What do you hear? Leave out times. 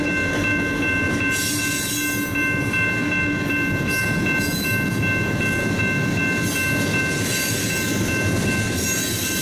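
Freight train cars, covered hoppers and a tank car, rolling past at a grade crossing: a steady, loud wheel-on-rail rumble with clickety-clack over the joints. Several steady high ringing tones run throughout, and the high hiss swells at times.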